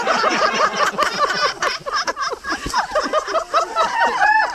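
Several people's voices overlapping, with laughter.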